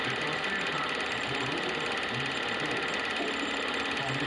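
Film projector running: a steady, fast mechanical whirr and clatter of the film transport.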